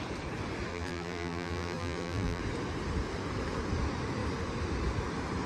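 Waves breaking on a rocky shore, a steady roar of surf, with wind buffeting the microphone in low thumps.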